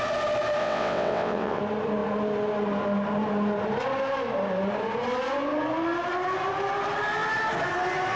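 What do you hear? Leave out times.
2004 Formula One cars' V10 engines running on the circuit, a high-pitched note that rises and falls as they change revs. More than one engine is heard at once.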